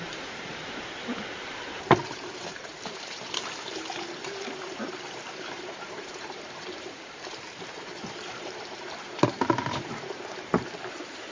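Water poured and trickling as an aluminium pan is rinsed, with a sharp knock about two seconds in and a cluster of lighter knocks about nine and a half seconds in.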